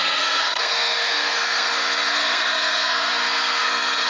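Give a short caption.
Remote-controlled Claas Xerion model tractor driving, its electric drive motor and gearbox giving a steady whine over a constant hiss.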